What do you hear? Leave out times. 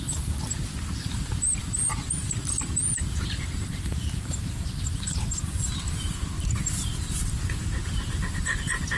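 A dog panting softly over a low steady rumble.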